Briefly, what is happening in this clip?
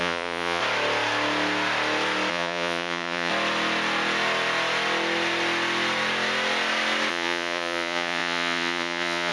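S197 Ford Mustang engine under load on a chassis dynamometer, its revs climbing slowly and steadily through one long pull, with the hiss of the tires on the rollers.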